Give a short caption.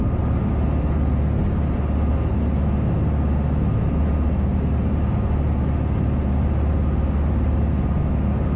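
A small shuttle boat's engines running steadily under way, a loud low drone, with the rush of the churning wake behind the boat.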